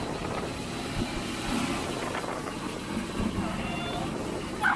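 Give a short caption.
Hurricane simulator's wind blasting over the microphone, a loud steady rush as the wind speed climbs.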